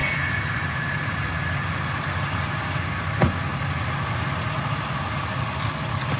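Pickup truck engine idling steadily, with one sharp click a little past halfway.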